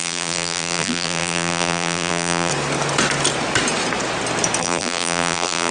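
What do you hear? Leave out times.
Clinks and clicks of ice-climbing gear being handled: an umbilical tool leash and its clip knocking against the shaft and head of an ice axe.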